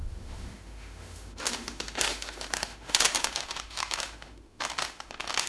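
Brown paper wrapping crinkling and rustling in three bursts, each about a second long, as a cloth garment is unwrapped and handled. A low thud or two sounds at the very start.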